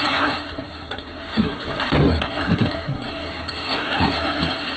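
A series of knocks and thumps over a steady hiss, the loudest a single heavy thump about two seconds in.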